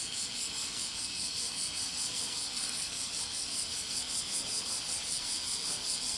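One short light tick about a third of half a second in, as a hand touches the stainless steel ashtray. Behind it a steady hiss with a rapid, even, high-pitched pulsing chirr, about five or six pulses a second, and a low rumble.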